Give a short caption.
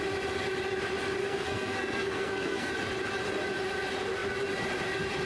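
Loaded coal train's hopper cars rolling steadily past at track side, a continuous rumble of wheels on rail with steady ringing tones over it.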